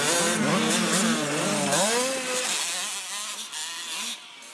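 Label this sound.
dirt bike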